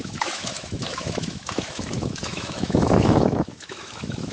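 Wind buffeting the microphone over water lapping against a paddled wooden outrigger boat, with scattered small knocks and the loudest gust about three seconds in.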